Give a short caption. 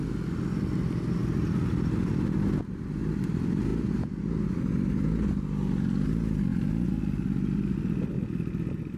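Motorcycle engines running at low speed, the throttle opening and easing off during slow, tight manoeuvring, swelling louder a few times.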